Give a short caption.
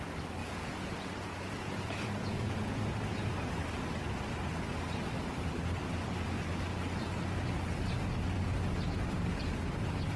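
Fountain water splashing in a steady, even hiss.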